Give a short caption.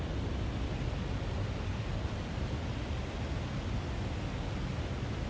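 River water pouring over a low concrete weir and churning in the whitewater below: a steady, unbroken rush.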